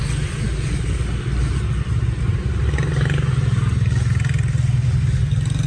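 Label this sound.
vehicle engine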